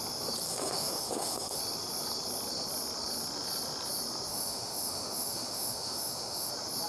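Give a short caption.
An insect chorus chirring steadily.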